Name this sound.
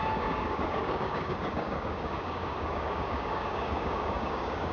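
passenger train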